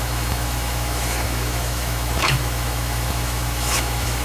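Postcards being handled and shuffled by hand: a few brief papery flicks and taps, the clearest about halfway through. A steady low hum runs underneath.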